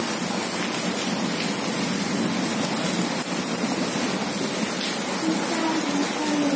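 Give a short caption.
Heavy rain falling steadily, a dense, even hiss of water that does not let up.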